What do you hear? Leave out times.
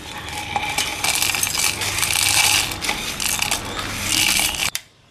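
Dry-roasted red chillies, coriander seeds and whole spices are scraped off a steel plate with a plastic spoon and clatter into a stainless-steel mixer-grinder jar.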